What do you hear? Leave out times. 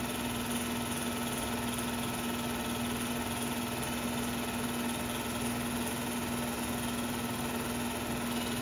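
Steady mechanical hum with one strong low tone over a constant hiss, from film transfer equipment running; the 16mm game film has no sound of its own.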